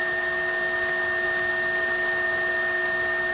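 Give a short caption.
Drill press running a nine-spindle multiple-spindle drilling head at its slowest speed, drilling nine holes through HDPE plastic. It gives a steady whine made of several tones.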